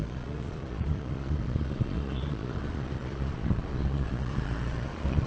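City street traffic: a steady, low rumble of passing vehicles.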